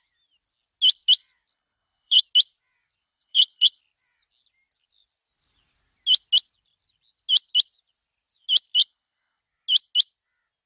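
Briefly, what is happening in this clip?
Rain quail calling.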